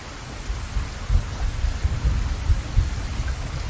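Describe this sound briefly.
Steady rain falling, an even hiss.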